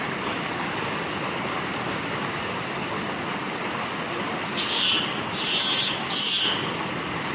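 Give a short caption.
Steady rushing background noise.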